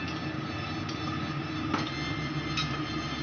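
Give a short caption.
Steady mechanical drone with a low rumble and a faint hum.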